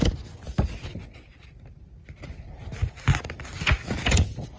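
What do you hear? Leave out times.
A plastic DVD case and its paper booklet being handled: scattered sharp clicks and snaps, with pages rustling as the booklet is leafed through.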